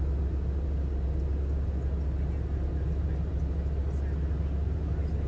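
Steady low rumble of a car in motion heard from inside the cabin: road and engine noise with no changes in speed or pitch.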